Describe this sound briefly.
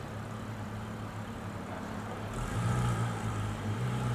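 Porsche 911 GT3's naturally aspirated flat-six running at low revs as the car creeps and turns at walking pace.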